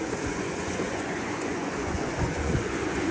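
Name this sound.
stream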